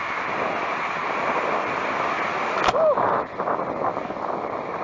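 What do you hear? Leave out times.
Loud, steady rush of water sliding a rider down an enclosed water slide tube.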